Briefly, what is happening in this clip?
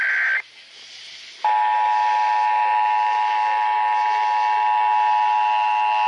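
Emergency Alert System alert playing through an Eton hand-crank weather radio's speaker.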